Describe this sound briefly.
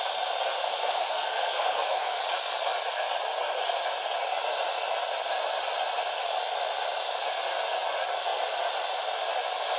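Steady hiss of static from a handheld First Alert radio's speaker, with no clear signal coming through.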